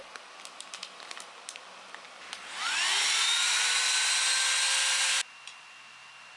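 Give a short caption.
Handheld electric vacuum pump on the valve of a vacuum storage bag, drawing the air out of packed clothes.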